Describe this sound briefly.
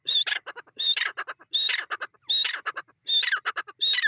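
Grey francolin calling.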